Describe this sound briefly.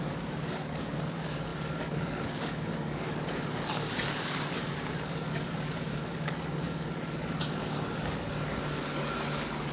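A sailboat's bow wave rushing and splashing along the hull, in surges, with wind on the microphone and a steady low hum underneath.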